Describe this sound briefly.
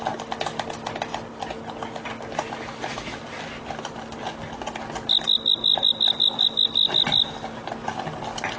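A rubber spatula stirring and scraping thick lemon curd in a stainless steel saucepan, with many small taps and clicks over a steady low hum.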